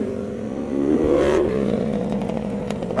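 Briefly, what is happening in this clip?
Ducati V-twin motorcycle engines accelerating.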